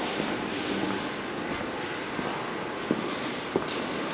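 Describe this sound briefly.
Indoor room ambience: a steady hiss with about five scattered short knocks.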